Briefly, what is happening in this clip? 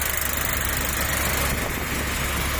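Auto rickshaw driving along at speed, heard from its passenger seat: its small engine runs steadily with a low hum, mixed with road noise and the sound of passing traffic.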